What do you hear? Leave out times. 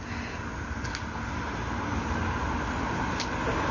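Steady road-traffic noise, slowly growing louder, with a few faint clicks.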